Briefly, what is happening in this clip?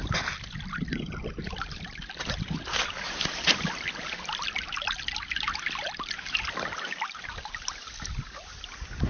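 Snowmelt water flowing and trickling across a flooded dirt road, close to the microphone, with a constant fine bubbling crackle. Wind buffets the microphone now and then with a low rumble.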